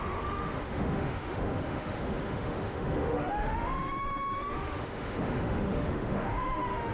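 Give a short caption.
Onboard sound of an FPV quadcopter's Emax RS2205 2300kv brushless motors and propellers in flight, heard through the action camera's own mic. A whine sweeps up and falls back again and again with the throttle punches, over a constant heavy rush of wind and prop noise.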